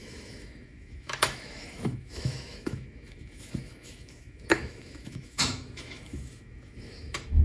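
Handling noise on a countertop: a series of light, sharp clicks and taps as a small metal weight strip is set down and a plastic glue squeeze bottle is picked up and worked, with a duller thump or two near the end.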